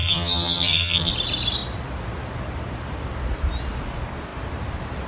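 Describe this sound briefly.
A songbird singing faintly.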